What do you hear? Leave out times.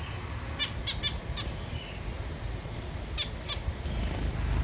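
Zebra finches giving short, sharp calls, scattered singly and in quick pairs, over a low steady hum.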